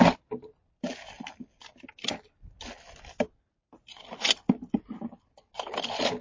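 Irregular bursts of scraping and crunching from live crabs being handled and counted one by one.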